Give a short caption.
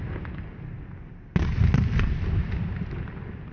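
Aerial firework shells bursting.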